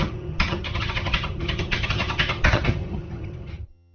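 Computer keyboard typing in quick runs of keystrokes, entering a username and password into a login form; it cuts off suddenly near the end.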